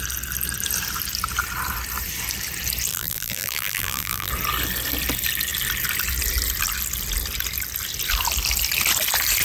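A stream of water poured onto a small toy car lying in grass, splashing steadily for about two seconds near the end.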